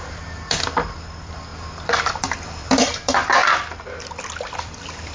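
Raw chicken breasts going into a plastic basin of water and being squeezed and rubbed by hand, with irregular splashes and sloshing.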